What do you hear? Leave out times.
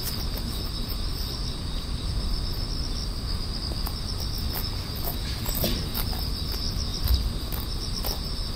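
A steady, high-pitched chorus of insects chirring, with scattered faint clicks of deer tearing and chewing grass close to the microphone.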